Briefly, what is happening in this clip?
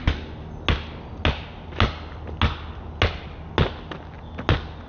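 Stones being tipped out of a wooden wheelbarrow in several rattling pours.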